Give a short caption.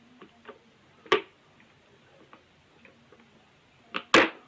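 Side-cutting pliers crushing the plastic package of a failed STR6059H switching power-supply IC on a washing-machine control board.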